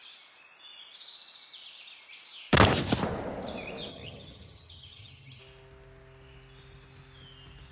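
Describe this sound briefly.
Songbirds chirping in bare woods.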